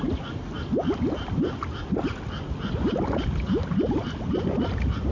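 A chorus of frogs calling: many short croaks, each rising in pitch, overlapping at irregular intervals. Behind them is a faint high-pitched chirp repeated about three times a second.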